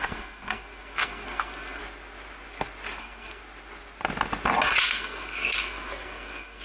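Metal ladle knocking and scraping against the sides of a saucepan of soup while stirring and scooping: scattered sharp clinks, then a quicker burst of clatter about four seconds in.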